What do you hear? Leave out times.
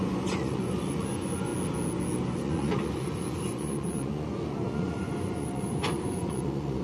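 JCB backhoe loader's diesel engine running steadily while the backhoe arm digs mud, with a few sharp knocks from the digging.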